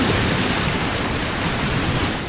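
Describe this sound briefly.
Sea surf washing on a shore.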